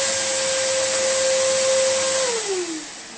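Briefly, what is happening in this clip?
Samsung SU3364 1800-watt upright vacuum cleaner running with its hose off: a steady motor whine over rushing air, from a machine with a large air leak that the owner is tracing.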